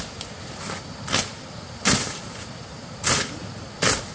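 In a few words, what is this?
knocking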